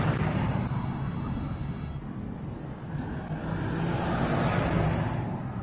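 Rushing wind and road noise on a microphone worn by a cyclist riding in strong seaside wind, swelling near the start and again about four and a half seconds in.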